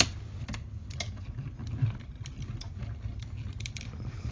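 Plastic clicks and knocks from a large plastic Transformers action figure being handled and its parts moved and clipped into place during transformation. The sharpest click comes just after the start, another about a second in, then a few soft ones.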